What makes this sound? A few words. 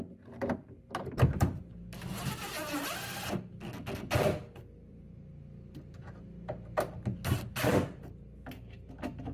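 cordless drill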